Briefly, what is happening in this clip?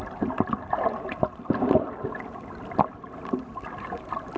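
Muffled underwater sloshing and gurgling heard through a camera held under water, with frequent irregular knocks from the moving water and the camera being handled.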